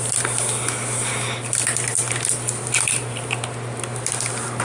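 Plastic sports-drink bottle being handled and its cap twisted open: scattered small clicks and plastic crinkles, thickest about one and a half to two and a half seconds in.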